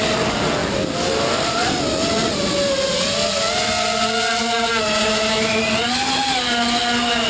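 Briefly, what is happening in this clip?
FPV quadcopter's electric motors and propellers whining, the pitch rising and falling with the throttle, over rushing air noise, heard from the camera on board.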